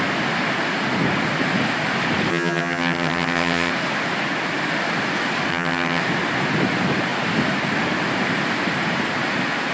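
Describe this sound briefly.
Spring flood water pouring through the open spillway gates of a hydropower dam and crashing into the rapids below: a steady rushing of water.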